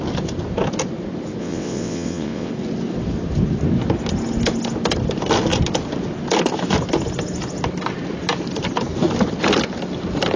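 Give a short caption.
Irregular clicks and knocks of the rigid plastic sections of a three-piece modular paddle board and its strap being handled, stacked and clipped together.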